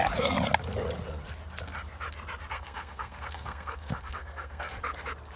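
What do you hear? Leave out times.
Kangal dogs panting as they wrestle, with a steady low hum underneath.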